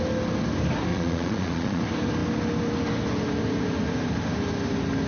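Cabin sound of a Volgabus 5270G2 city bus under way: its Yuchai YC6L280N natural-gas engine and drivetrain running with a steady hum and road noise, with faint whines that drift slowly in pitch.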